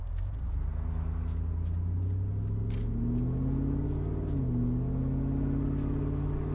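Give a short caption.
Supercharged 5.4-litre V8 of a 2003 Ford Lightning pickup heard from inside the cab with the windows down, driven with overdrive off.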